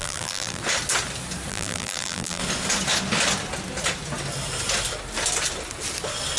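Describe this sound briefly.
House fire crackling and popping.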